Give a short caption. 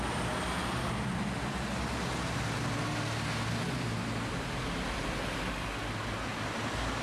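Street traffic noise.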